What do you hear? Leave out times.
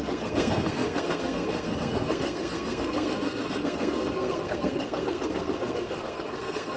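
Vélorail (pedal rail cart) rolling along a railway track: a steady rumble of steel wheels on the rails.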